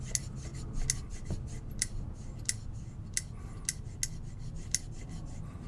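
Bestechman Ronan folding knife's crossbar lock and blade clicking as the knife is worked open and shut over and over: about a dozen sharp clicks, roughly one every half second. The lock is being tested because it sticks and won't release with one hand.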